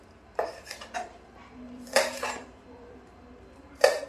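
Kitchen utensils knocking and clinking: four irregular sharp knocks, the one about halfway through followed by a brief low ring.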